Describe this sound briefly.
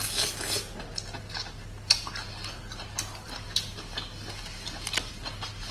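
Close-up crunching and chewing of bamboo shoots, with sharp snaps and clicks throughout and the rustle of the husk being peeled off by hand.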